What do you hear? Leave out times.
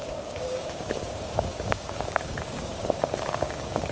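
Heavy rain falling steadily.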